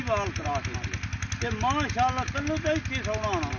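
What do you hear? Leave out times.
Men talking over a steady, fast-pulsing engine-like hum that runs throughout.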